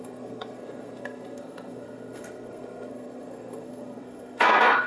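Light taps and scraping of a silicone spatula on glassware as chopped strawberries are scraped into a glass bowl of flour, then one loud, ringing glass clink near the end.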